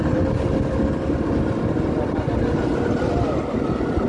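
Small motorboat's engine running steadily while the boat is under way on open sea, mixed with wind and water noise.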